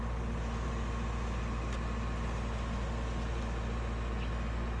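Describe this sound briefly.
Steady, even mechanical drone with a low hum, broken only by a few faint clicks.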